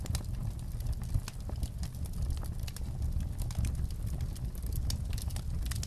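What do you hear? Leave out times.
Fire burning, with a steady low rumble under frequent crackles and pops.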